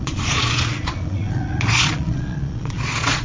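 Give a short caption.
Kitchen work sounds: a plastic spatula scraping on a stone mortar and cookware clattering, with a low hum underneath.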